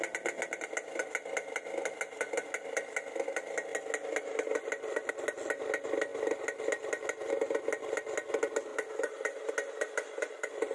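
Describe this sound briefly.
Yamaha RX 100's two-stroke single-cylinder engine running steadily on its stand, exhaling through a silencer whose muffler insert has been cut down by half. The exhaust is a rapid, even train of pops and is quite loud.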